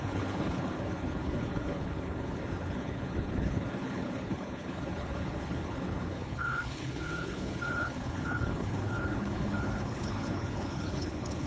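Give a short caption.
Komatsu WA800 wheel loader's big diesel engine working under load, its pitch rising and falling as it revs.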